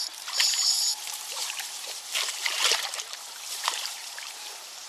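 A large common carp, shot with a slingshot arrow and held on the line, thrashing in shallow water as it is being landed by hand: irregular splashing and sloshing, with the biggest splashes about half a second in and again around three seconds in.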